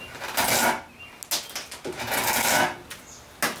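Drawknife taking big skewed slicing cuts across a wooden Windsor chair seat: three strokes of the blade through the wood, a short one about half a second in, a longer one in the middle and a brief one near the end, with a single sharp click between the first two.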